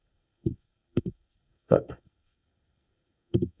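A few short, sharp clicks separated by dead-silent gaps, with a brief 'oh' about two seconds in; speech resumes near the end.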